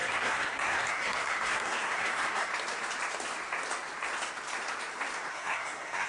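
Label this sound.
applause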